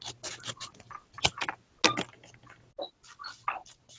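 Scissors cutting construction paper into strips: a run of faint, irregular snips and paper crinkles, the sharpest about one and a half and two seconds in.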